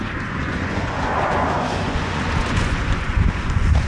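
Wind buffeting the microphone: a low, uneven rumble with a rushing hiss in the middle, and gusts that thump harder near the end.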